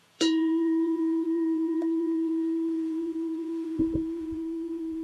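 A meditation bell struck once about half a second in, its clear tone ringing on and fading very slowly, sounded to open a meditation. A soft low knock comes about two-thirds of the way through.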